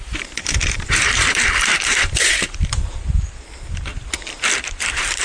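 Irregular rustling and crackling with scattered clicks, loudest in the first half, over a low rumble.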